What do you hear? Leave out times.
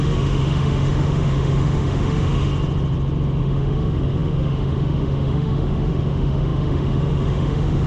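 Helicopter in flight: a loud, steady drone of its turbine engine and rotors with a strong low hum.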